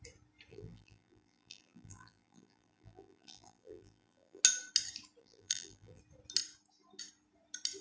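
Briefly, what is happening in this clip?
Eating rice and curry by hand: soft squishing of fingers mixing rice on a china plate, with chewing, and a metal spoon clinking on a glass bowl and china plates.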